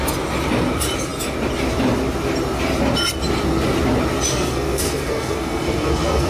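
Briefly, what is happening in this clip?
Workshop machine tools running with a steady low rumble, over it frequent sharp metallic clicks and clinks as steel sprockets are handled and stacked.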